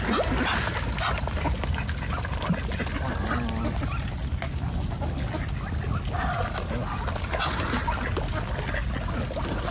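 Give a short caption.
Geese honking on and off, several birds calling over one another, with duck calls mixed in.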